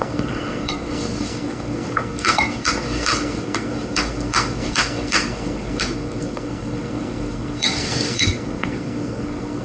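Plastic spoons clicking and tapping against a plastic baby feeding bowl. There is a quick run of about a dozen sharp taps between two and six seconds in, then two more a little later.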